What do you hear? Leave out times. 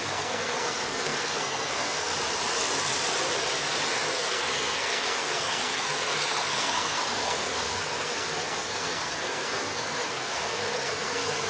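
Model Intercity 125 train running round a small layout.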